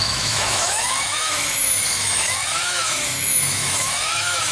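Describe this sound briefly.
Electric drill with a diamond-tipped bit boring into a granite tile.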